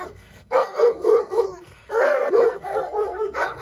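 Dogs fighting, barking furiously in two flurries of quick barks: the first a little under a second in, the second from about two seconds.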